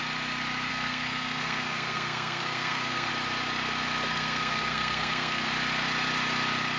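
Dual-fuel Westinghouse portable generator running steadily on propane: an even engine drone with a thin, steady high whine over it. It fades out just before the end.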